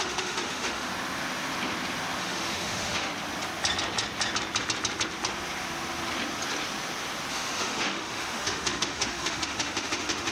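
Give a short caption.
Giant Cat-powered high-reach demolition excavator running, its diesel engine working steadily as the hydraulic boom moves.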